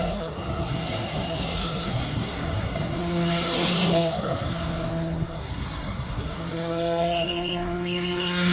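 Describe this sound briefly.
Electric RC helicopter (SAB Goblin Fireball) in flight.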